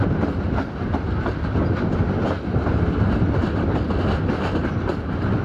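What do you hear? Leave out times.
Passenger train hauled by a 060-DA (LDE2100) diesel locomotive, heard from an open coach window as it runs: a steady running rumble with the wheels clicking over rail joints and points.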